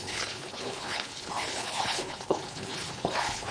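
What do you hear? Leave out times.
A phool makhana and pea curry simmering in a pan with a steady sizzle.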